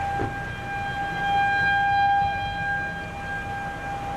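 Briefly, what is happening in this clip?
Federal Signal 2001-130 rotating outdoor warning siren sounding its Alert signal: one steady, unwavering tone.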